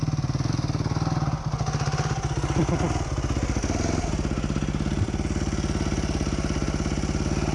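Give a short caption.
Yamaha WR250F dirt bike's four-stroke single-cylinder engine idling close by.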